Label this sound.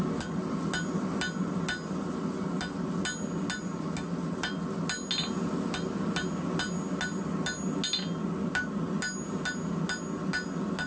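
hammer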